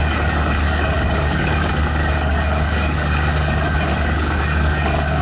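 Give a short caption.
DTH borewell drilling rig and its air compressor running steadily: a loud, even engine drone with a hiss over it. The compressor is labouring, its RPM pulled down by the pressure of the water struck in the bore.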